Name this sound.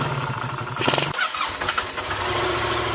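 motorcycle engine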